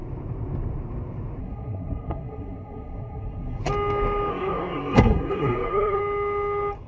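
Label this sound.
car horn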